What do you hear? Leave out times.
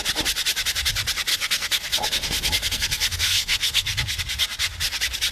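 Stiff-bristled tyre brush scrubbing a wet rubber tyre sidewall coated in tyre cleaner, in rapid back-and-forth strokes that make a loud scratchy rasp.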